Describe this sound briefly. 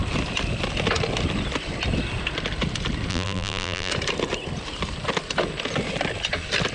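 Polygon Bend R2 gravel bike riding over a rough, narrow dirt track: a steady low rumble from the tyres and frame, broken by frequent irregular clicks and rattles as the bike jolts over the bumps.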